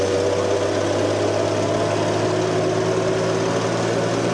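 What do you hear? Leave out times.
Vehicle engine running steadily, its pitch drifting slowly up and down.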